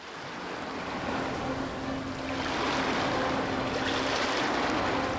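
Sea ambience of waves and wind that fades in from silence and swells gently, with a faint steady low hum underneath.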